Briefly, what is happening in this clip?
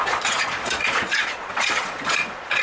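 Hand trowels and a metal scoop scraping and scooping loose, gritty soil in quick, irregular strokes, with sharp clicks of metal against stones.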